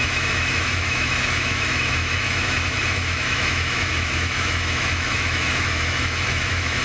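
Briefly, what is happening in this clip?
Extra 300L's six-cylinder piston engine and propeller running steadily in flight, heard through an onboard camera with rushing wind.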